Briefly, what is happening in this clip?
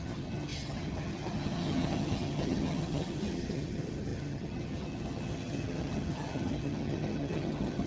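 Freight train's cars (tank cars, covered hoppers and boxcars) rolling past, a steady heavy rumble of steel wheels with clickety-clack over the rail joints.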